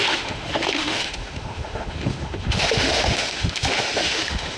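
Hooked smallmouth bass thrashing at the water's surface, in two bursts of splashing: one at the start and another about three seconds in.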